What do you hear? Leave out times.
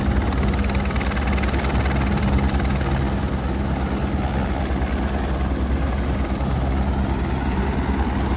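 Airbus H125 light helicopter running on the ground: a steady turbine and main-rotor sound that holds level without spooling up or down.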